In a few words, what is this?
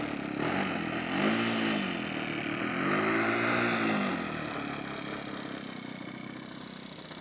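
model airplane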